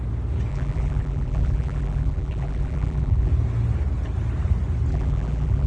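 Boat's engine running steadily in gear at moderate speed while the boat turns, a constant low rumble mixed with the rush of water along the hull and wind on the microphone.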